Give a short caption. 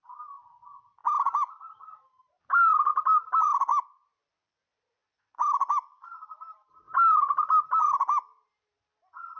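Zebra dove (perkutut) cooing.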